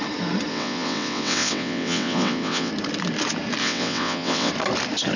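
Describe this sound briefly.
A chef's knife cutting pizza dough and parchment paper on a wooden cutting board, with the paper rustling. There are a few sharp knocks of the blade on the board.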